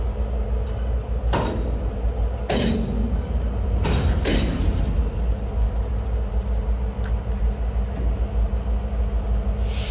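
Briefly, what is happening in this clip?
Freight train cars rolling past, a steady rumble with scattered clicks of wheels over rail joints.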